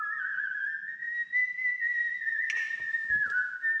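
A person whistling one long note that climbs in small steps, holds, then steps down a little near the end. A few sharp clicks come about two-thirds of the way through.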